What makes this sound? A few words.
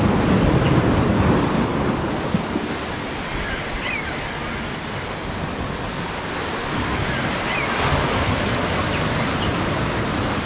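ocean waves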